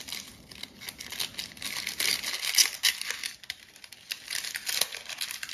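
A crinkly packaging bag being handled and opened, with irregular crinkling and crackling.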